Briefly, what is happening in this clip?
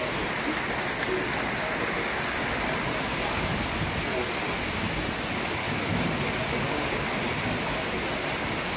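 Heavy rain pouring steadily in a thunderstorm.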